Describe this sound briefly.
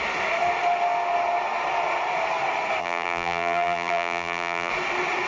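Steady audience applause for the dancers' curtain-call bows.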